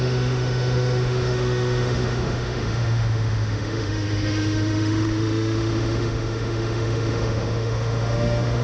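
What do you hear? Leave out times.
Suzuki Hayabusa's inline-four engine running under way on a winding road, its note rising and falling with the throttle, with several sudden steps in pitch. A steady rush of wind and road noise runs underneath.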